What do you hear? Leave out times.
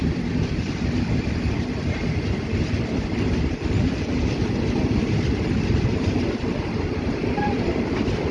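Passenger train rolling slowly along the track, heard from an open carriage window: a steady low running noise of wheels and carriage that grows louder as it goes.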